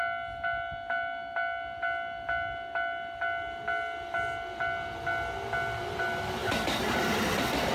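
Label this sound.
train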